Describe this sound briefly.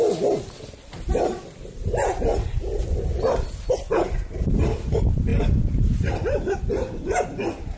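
Dog barking in short calls again and again, with a low rumble underneath.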